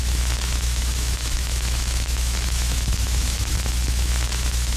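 Steady static hiss over a low electrical hum, with faint crackles scattered through it.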